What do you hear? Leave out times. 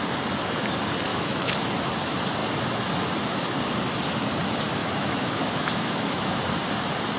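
Steady, even rushing noise.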